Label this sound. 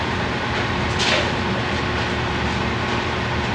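background noise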